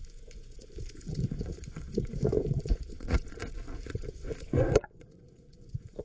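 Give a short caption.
Muffled water sounds through a camera's waterproof housing.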